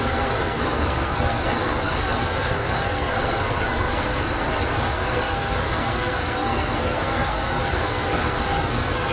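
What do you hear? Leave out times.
OTIS ACD4MR passenger elevator car travelling upward, heard from inside the car as a steady low rumble and hum.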